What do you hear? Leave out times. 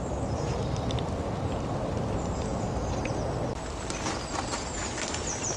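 Steady rushing outdoor background with small birds calling high up, including a quick run of repeated high notes. After the cut, logs are handled, giving two sharp wooden knocks, the loudest sounds here.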